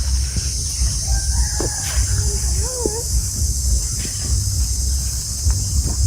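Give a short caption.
Outdoor rural ambience: a steady high insect drone over a low, uneven rumble.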